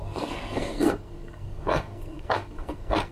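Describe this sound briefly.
Close-up mouth chewing of a mouthful of dry white sesame seeds.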